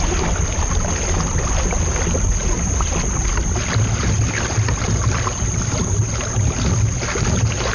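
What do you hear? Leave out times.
Water splashing and trickling along the hull of a Hobie Outback kayak under way, with a low wind rumble on the microphone. Many small irregular ticks run through it, and a thin steady high tone carries on throughout.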